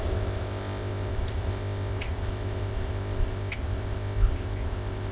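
A few scattered faint clicks of a plastic Transformers Cyclonus figure's parts and joints as it is folded by hand, over a steady electrical hum.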